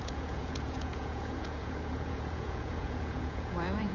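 Tarot deck being shuffled by hand, with a few light card clicks in the first second and a half, over a steady low rumble. A voice starts just before the end.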